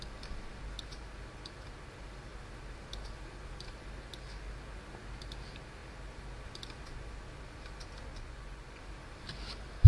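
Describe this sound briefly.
Computer mouse clicking every so often, scattered single clicks over a low steady hum.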